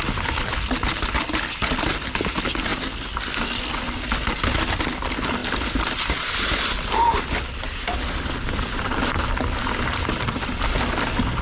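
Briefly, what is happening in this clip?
Mountain bike rolling fast down a rocky trail strewn with dry leaves: tyres crunching over leaves and stones, with frequent knocks and rattles from the bike over the rough ground and a constant low rumble.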